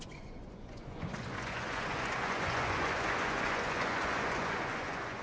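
Crowd applause that swells up from about a second in and fades away near the end.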